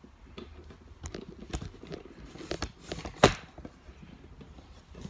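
Tool parts and paper packaging handled on a workbench: scattered light clicks and rustles, with one sharp knock a little before three and a half seconds in.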